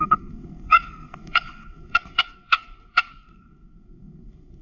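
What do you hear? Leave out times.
Turkey yelping: four runs of sharp, evenly spaced notes.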